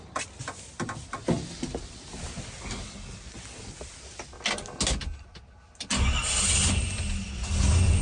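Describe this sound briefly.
A 1953 Chevrolet 3100 pickup's 350 V8 cold-started: a few clicks and knocks.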